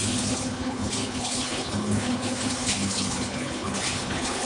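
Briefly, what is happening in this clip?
Steady rushing, hissing noise, like running water, with a low droning hum underneath that breaks on and off.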